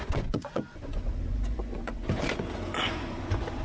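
Car door and cabin handling sounds as someone gets into the driver's seat: a run of clicks and knocks, then a firm knock about two and a half seconds in and another near the end, over a steady low hum.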